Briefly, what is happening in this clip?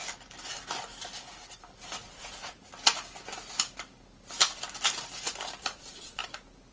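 Folded paper fortune teller crackling and rustling as fingers push into its pockets and work it open, a rapid string of sharp paper crinkles with brief pauses.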